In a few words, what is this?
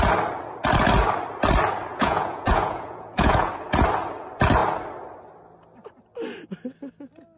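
pistol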